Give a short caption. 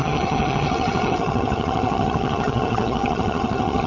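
A scuba diver's breathing heard underwater.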